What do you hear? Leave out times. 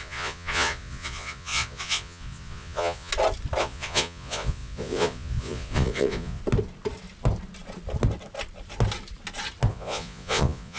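Scattered light clatter.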